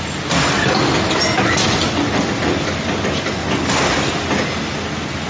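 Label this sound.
spring machine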